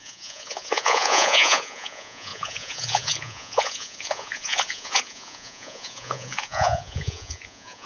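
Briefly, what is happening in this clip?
A water-soaked gritty cement chunk being crumbled and squeezed by hand in a tub of water: wet sloshing and splashing with gritty crumbling, in several short bursts.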